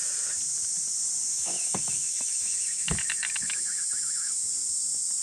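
Cicadas shrilling in a steady high drone from the wooded bank. A couple of sharp knocks come about one and a half and two and a half seconds in, and a quick run of short high chirps follows just after the second knock.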